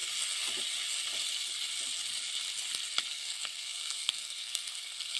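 Chopped onion and green capsicum sizzling steadily as they fry in oil in a metal pan, with a few sharp clicks.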